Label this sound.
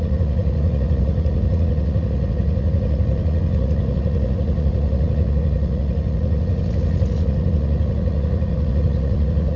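boat engine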